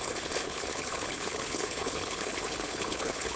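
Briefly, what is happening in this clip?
A thin stream of water pouring from an opening in a rock wall down a mossy channel and splashing into a pool, a steady, unbroken trickle.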